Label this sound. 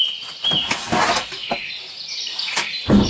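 birds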